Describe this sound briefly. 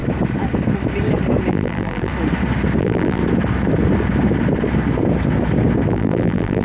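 Wind buffeting the microphone in rapid irregular gusts, over a steady low rumble from the moving vehicle it is recorded from.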